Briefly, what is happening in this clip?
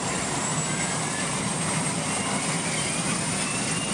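Sikorsky S-61 helicopter's twin turboshaft engines starting up for warm-up.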